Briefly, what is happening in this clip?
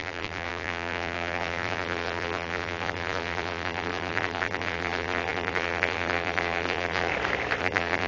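Audience applauding.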